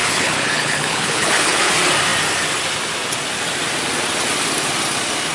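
Jet airliner passing low overhead: a loud, steady engine noise with a faint high whine, swelling to its loudest about one and a half seconds in and then easing off a little.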